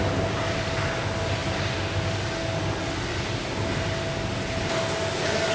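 Steady machinery noise of a poultry evisceration line: a continuous hiss and rumble with a steady hum. The sound shifts about four and a half seconds in, losing some of its low rumble and turning brighter.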